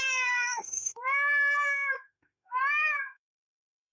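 Domestic cat meowing three times: two long, even meows and then a short one.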